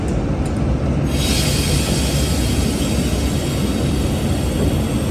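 Stationary V-set electric multiple unit running its onboard equipment with a steady low rumble. A steady hiss joins in about a second in, and there is a short clank near the end.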